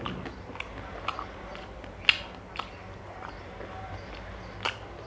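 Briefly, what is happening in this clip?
Wet mouth sounds of eating a chocobar ice cream bar off its stick: irregular sharp lip smacks, licks and slurps.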